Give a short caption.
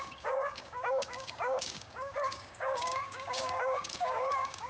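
Beagles baying while running a rabbit on its scent trail.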